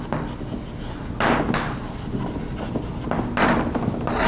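Chalk writing on a blackboard: several sharp taps of the chalk against the board, then a scratchy scraping stroke near the end.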